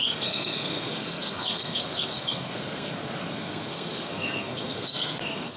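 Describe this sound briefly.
Songbirds singing in the dawn chorus.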